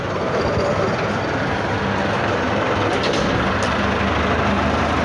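Diesel engine of a farm tractor running steadily as it works over an overgrown plot, clearing the grass. A sharp knock about three seconds in.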